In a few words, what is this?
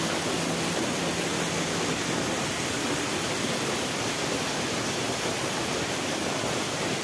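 waterfall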